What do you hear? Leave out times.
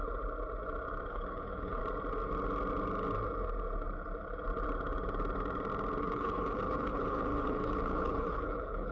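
Vehicle engine running while driving along a road, with road and wind noise.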